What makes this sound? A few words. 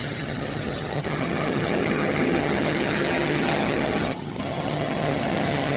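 ocean waves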